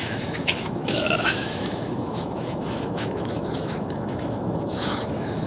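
Scraping at a hard salt crust, a few short scratches over a steady low noise; the crust is too hard to break loose.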